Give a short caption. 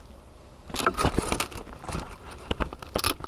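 Handling noise from a camera being held and moved about at arm's length: clusters of sharp clicks, knocks and rustles.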